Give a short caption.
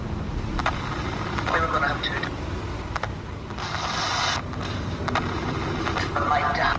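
A Panasonic pocket radio modified as a Panabox spirit box, sweeping the FM band.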